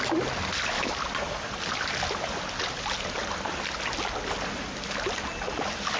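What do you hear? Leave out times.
Footsteps wading through shallow water and mud: repeated, irregular splashing and sloshing.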